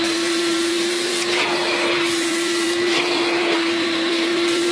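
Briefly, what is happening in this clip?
Hot water carpet extraction machine's vacuum running steadily with a constant hum, and air and water hissing through the hand tool as it is drawn over the carpet.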